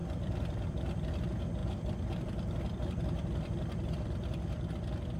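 Steady low rumbling background noise with a faint hum, like an engine idling or wind on the microphone.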